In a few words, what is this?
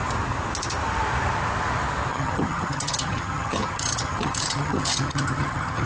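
ratchet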